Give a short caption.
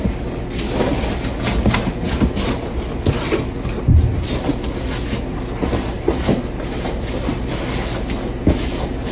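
Hands rummaging through loose packing peanuts and handling a cardboard box, with irregular rustling and scraping.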